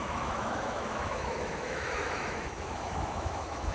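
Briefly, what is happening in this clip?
Steady outdoor background noise.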